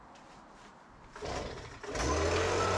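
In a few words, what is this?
leaf blower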